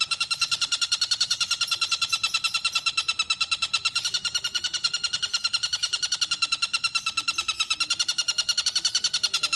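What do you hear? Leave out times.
Oriental dollarbird (tengkek buto) giving its long, unbroken cackling chatter (ngekek panjang), a fast run of harsh repeated notes that wavers slightly in pitch.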